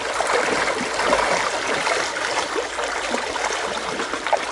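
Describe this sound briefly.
Shallow stream running steadily over stones.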